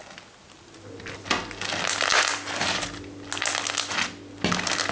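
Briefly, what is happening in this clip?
Clear slime packed with foam beads being squeezed and kneaded by hand, giving crackling, squishing sounds in irregular bursts.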